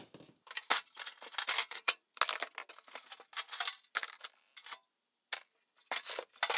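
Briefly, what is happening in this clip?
Metal tools handled on a steel-topped workbench: clicks and knocks as an old steel toolbox is opened and a heavy electric hammer and its parts are lifted out and set down.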